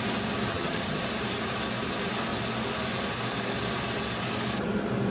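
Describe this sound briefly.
GM 3.1-litre V6 engine idling steadily.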